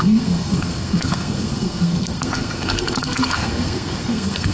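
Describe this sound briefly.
Irregular sharp clicks and taps, a dozen or so scattered unevenly.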